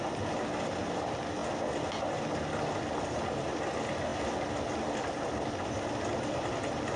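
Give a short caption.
Hoover Dynamic Next DXA610IW3 front-loading washing machine in its main wash: the drum turning, with wet laundry tumbling and sloshing in the water.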